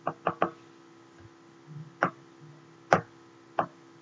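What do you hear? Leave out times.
About ten sharp, quiet clicks, single and scattered.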